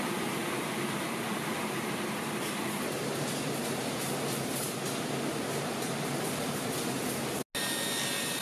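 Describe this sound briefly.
Woodworking machines running, circular saws and a planer-thicknesser, a loud steady din.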